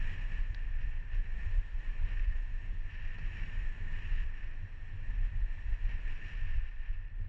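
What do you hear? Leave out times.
Wind buffeting and rumble from a helmet-mounted camera during a fast mountain-bike descent on a dirt forest trail: tyres and bike rattling over the ground, with a steady high buzz on top.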